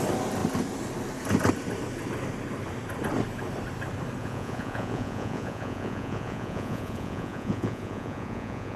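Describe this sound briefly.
Ohmi Railway electric train (set 807F) approaching and passing close by, its wheels clacking over rail joints.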